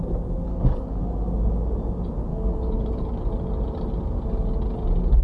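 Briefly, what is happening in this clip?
Car engine and road rumble heard from inside the cabin as the car pulls away and speeds up.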